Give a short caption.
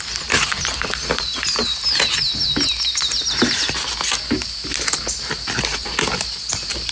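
Close handling of a paper sticker sheet: crinkling, rustling and the crackle of stickers peeling off their backing, with scattered clicks.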